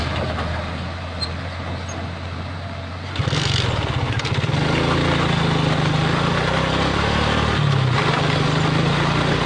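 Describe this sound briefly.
Diesel engine of a Mitsubishi Fuso 220PS self-loader truck running steadily as it pulls away laden with an excavator.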